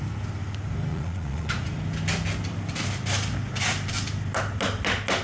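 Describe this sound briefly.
Woodworking machinery humming steadily.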